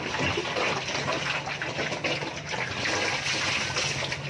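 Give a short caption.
A group of piglets slurping and champing at wet feed in a shared pan: a dense, irregular run of small wet smacks and clicks.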